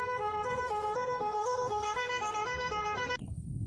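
A loud, reedy horn tone alternating back and forth between two close notes, each held about a quarter of a second, that cuts off suddenly about three and a half seconds in.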